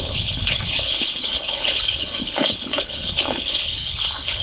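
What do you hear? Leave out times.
Live crabs, snails and small fish shifting about in a basin: scattered clicks and scratches of shells and legs against its sides, over a steady high hiss.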